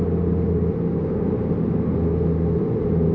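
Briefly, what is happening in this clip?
The exhaust note of a VW Alltrack's turbocharged four-cylinder through an AWE Touring exhaust. It pulls hard under acceleration.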